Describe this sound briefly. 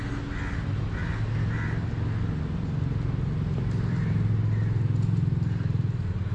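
Outdoor street ambience: a steady low rumble of the city.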